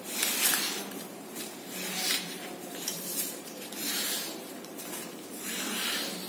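A sheet of paper rustling and rubbing under the hands as it is folded and its creases pressed down, in a run of short rustles.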